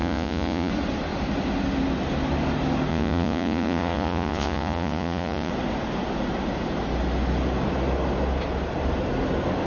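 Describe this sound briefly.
Mercedes-Benz G550's twin-turbo V8 running at low speed as the SUV crawls over a steep ramp and arch obstacle: a steady low rumble with a few faint clicks.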